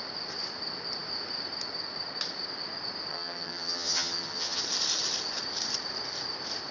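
Rainforest insects droning steadily on one high pitch, with a few light clicks and a brief rustle in the leaf litter about three and a half to four and a half seconds in.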